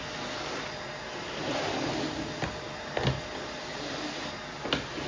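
Canister vacuum cleaner running steadily with a faint steady whine, its floor head swept over a wooden floor so the suction noise swells and fades. A few sharp knocks come through, the loudest near the middle and again about five seconds in.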